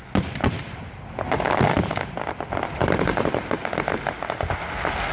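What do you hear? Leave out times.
Fireworks display.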